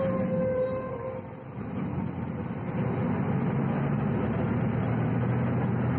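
Cabin noise inside a Volvo 7000A articulated bus: a steady engine and running drone, with a brief whine near the start. The noise dips about one and a half seconds in, then grows louder and steadier from about three seconds.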